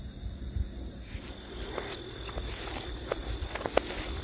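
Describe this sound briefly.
Steady high-pitched chorus of insects chirping.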